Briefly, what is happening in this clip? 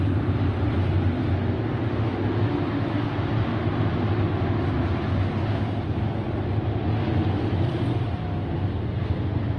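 A pack of dirt-track modified race cars circling the oval, their engines running steadily, loud, with a slightly wavering pitch.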